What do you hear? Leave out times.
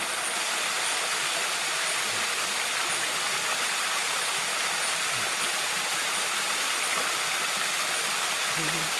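River water rushing steadily, a continuous hiss of flowing water.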